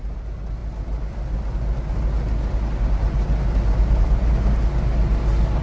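Heavy rain pouring onto a car's roof and windshield, heard from inside the cabin over the car's low, steady rumble; the rain noise grows louder about one and a half seconds in.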